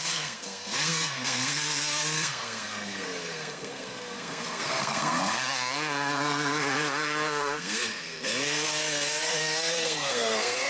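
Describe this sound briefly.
Motocross dirt bike engines revving hard.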